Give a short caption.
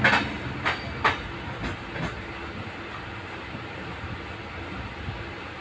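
Passenger train running, heard from inside the coach.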